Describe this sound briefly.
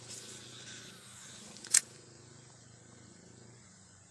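A cast with a spinning reel.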